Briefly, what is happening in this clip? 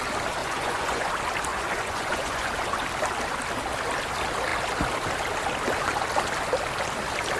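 Steady bubbling and trickling of aquarium water, from a stream of air bubbles rising through the tank.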